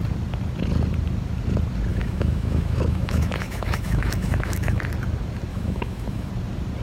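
House cat purring steadily right at the microphone, a low rumble, with a run of small clicks and smacks about three to five seconds in.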